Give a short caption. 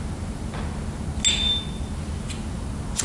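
Sparse handling sounds of a lighter while a smoke is lit in a quiet room.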